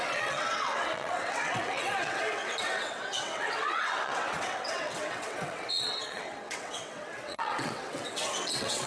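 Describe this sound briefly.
Live game sound of a basketball game in a gymnasium: a basketball bouncing on the hardwood floor in repeated knocks, amid crowd voices and shouts that echo in the hall.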